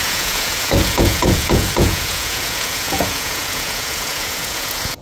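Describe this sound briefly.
Beef sausage, diced potatoes and tomato sizzling steadily in a pan as they are stirred.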